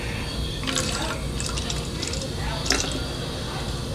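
Water tinted with red food colouring and mixed with glue pouring from a glass measuring cup into the narrow neck of a plastic spray bottle. The pour is faint: a quiet trickle with scattered small drips and splashes.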